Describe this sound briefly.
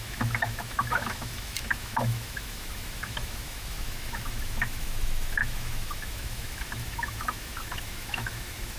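Choppy lake water lapping and slapping against the hull of a small metal boat, making many irregular short knocks and splashes over a steady low rumble.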